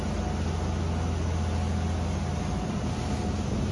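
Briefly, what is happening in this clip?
A sportfishing boat's engines running steadily under way, a loud low drone, with the wash of water churning in the wake behind the stern.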